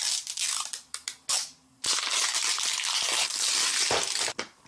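Crinkling and tearing of the plastic wrap and label seal being peeled off a Mini Brands capsule ball: a short stretch at the start, then a longer one from about two seconds in.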